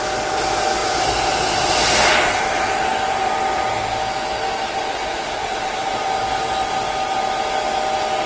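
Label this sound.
hair dryer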